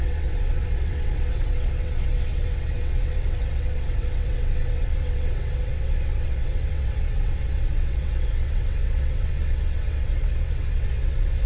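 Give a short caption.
Steady low hum of the Ninja grill running, its fan motor droning without change.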